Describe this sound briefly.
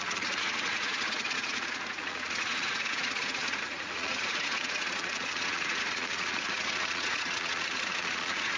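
Albach Diamant 2000 wood chipper's 770 hp six-cylinder engine running hard under load while the drum chips whole logs, a loud steady mechanical din.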